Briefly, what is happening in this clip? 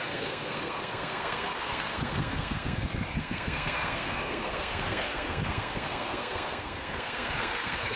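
Small surf waves breaking and washing up a sandy beach: a continuous rush of water that swells and eases with each wave, with wind gusting on the microphone.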